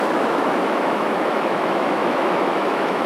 Evening sea waves recorded from the beach